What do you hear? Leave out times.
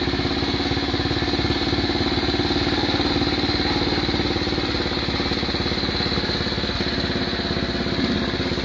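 Allen Roper RT13 garden tractor's engine running steadily as the tractor is driven through rough, overgrown ground.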